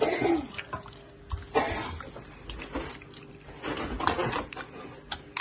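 Water splashing and running in short irregular spurts, with a few sharp clicks and knocks in between.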